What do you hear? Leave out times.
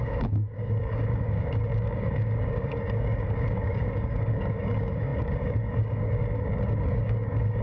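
Steady, loud rumble and hum from a handlebar-mounted action camera on a bicycle riding over wet pavement: tyre and road vibration carried into the camera, with wind.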